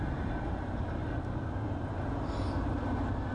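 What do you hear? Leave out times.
Railway machinery running steadily.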